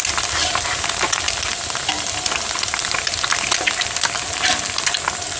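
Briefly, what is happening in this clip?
Eggs frying in grease on a cast-iron griddle: a steady sizzle dotted with frequent sharp pops and crackles, with a metal spatula scraping and tapping on the griddle as the eggs are worked.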